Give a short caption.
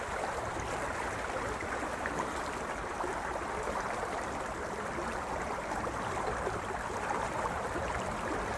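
River water running steadily, an even rushing sound with no rhythm.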